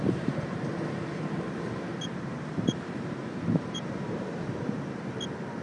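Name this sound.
dosimeter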